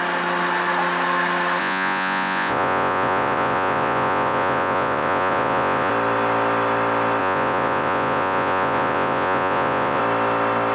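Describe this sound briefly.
CNC milling machine spindle running steady while a small carbide end mill cuts Damascus steel, cleaning out the blade slot of a knife guard; a steady whine with several tones over a hiss.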